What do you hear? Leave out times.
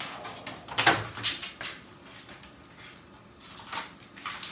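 Someone rummaging for a pen and paper: scattered knocks and clicks of things being moved and handled.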